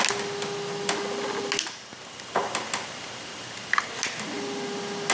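Scattered clicks and light knocks from footsteps on a hard floor and handling in a small empty room, the sharpest near the start and about one and a half seconds in. A faint steady hum comes and goes twice.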